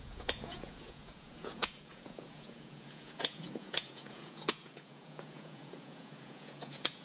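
Large upholstery shears snipping away the excess cover material folded around a sun visor's edge, about seven sharp snips at irregular intervals.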